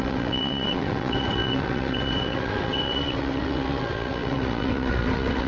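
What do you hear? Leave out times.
Claas Lexion combine harvester running while it cuts and threshes wheat, a steady heavy roar.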